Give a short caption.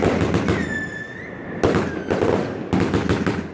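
A Vuurwerktotaal Signature consumer firework cake (cakebox) firing a continuous barrage of shots and bursting effects, with dense crackling between the reports.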